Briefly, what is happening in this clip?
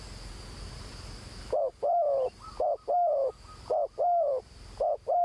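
Spotted dove cooing.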